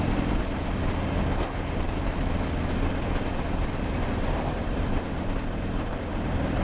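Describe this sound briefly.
Motorcycle engine running steadily at road speed, heard from on the bike, under heavy wind noise on the microphone.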